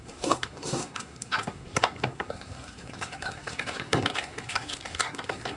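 Eating sounds: irregular light clicks and taps of utensils against a bowl, a few each second.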